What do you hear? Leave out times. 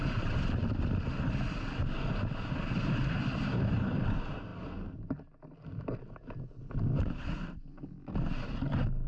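Snowboard sliding and scraping over snow, with wind on the microphone.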